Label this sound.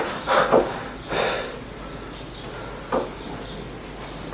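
breathing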